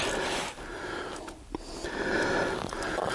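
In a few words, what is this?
breathing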